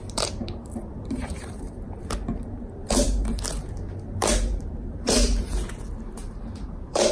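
White glossy slime being folded and pressed by hand to knead in pink colorant, giving a series of sharp pops and clicks from trapped air, four of them loud.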